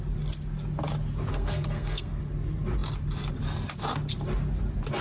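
Hands cutting and peeling the plastic wrapping off a cardboard smartwatch box: a series of short crinkling and scraping sounds, about eight in all, over a steady low hum.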